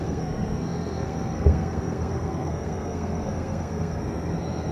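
Distant aerial firework shell bursting: one dull, low boom about one and a half seconds in, over a steady low rumble of background traffic noise and a steady high-pitched tone.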